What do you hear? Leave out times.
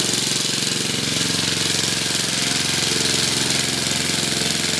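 Vintage Goodall rotary lawn mower's 3-horsepower Briggs & Stratton four-stroke engine running steadily while the mower cuts grass.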